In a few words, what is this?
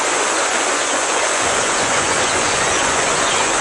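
stream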